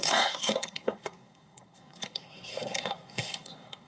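Cardboard cereal box being torn open at the top: a burst of tearing and crackling in the first second or so, then quieter rustling of the cardboard with a few sharp clicks.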